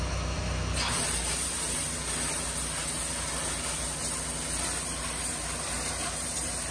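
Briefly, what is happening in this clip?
Hot-water bin-washing trailer's engine and pump running with a steady hum.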